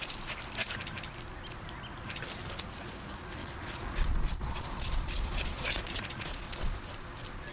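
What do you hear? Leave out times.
Two wheaten terriers playing in a hard plastic kiddie pool: water splashing and lapping, with jangling collar tags and many scattered clicks and knocks.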